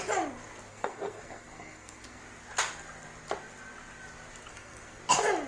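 Metal tongs clicking and scraping at a tabletop electric grill as sausages and pork are turned, a few sudden clicks and clatters, the loudest near the end, over a faint steady sizzle.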